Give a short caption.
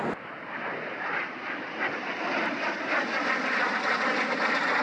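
CT-114 Tutor jets, each with a single J85 turbojet, flying past: a loud, continuous jet rush with a slow sweeping, phasing quality as they pass.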